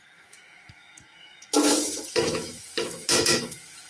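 Sliced onions tipped into an empty nonstick pan: a quiet start, then a run of five quick clattering knocks on the pan in the second half.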